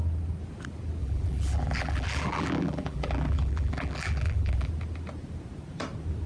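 A paper page of a picture book being turned by hand: a faint rustle about one and a half seconds in, followed by a few light taps and clicks as the page is handled and settles, over a low steady hum.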